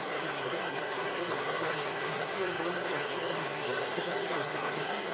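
Metal lathe running steadily with a brass stem turning in its chuck: a constant mechanical hum carrying several steady tones.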